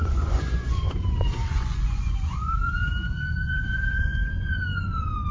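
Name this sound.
siren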